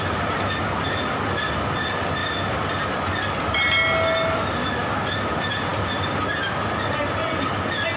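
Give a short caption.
Long roller-chain conveyor of a rubber-glove dipping line running, a steady mechanical clatter of chain links and rollers with a faint rhythmic whine.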